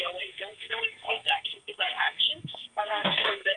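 Speech: people talking, with a narrow, telephone-like sound.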